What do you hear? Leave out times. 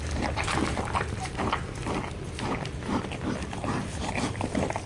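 Newborn German shepherd–boxer mix puppies squeaking.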